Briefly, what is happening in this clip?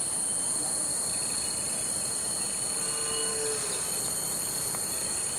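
Steady, high-pitched drone of a forest insect chorus, unbroken and even in level.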